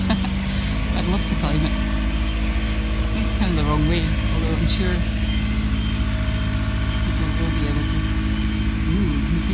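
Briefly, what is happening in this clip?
Steady low hum of a running engine from site machinery, with voices talking in the background at times.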